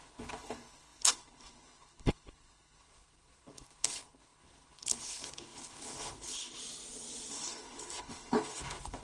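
Masking tape being pressed and rubbed down by hand along the inside of a pine drawer: scattered light taps and rustles, a stretch of rubbing about four and a half seconds in, and a sharper knock against the wood near the end.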